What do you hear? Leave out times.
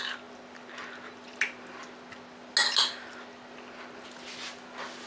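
Metal spoon clinking and scraping against a ceramic plate while stirring raw chicken wings in a marinade, in irregular clinks, some in quick clusters of two or three.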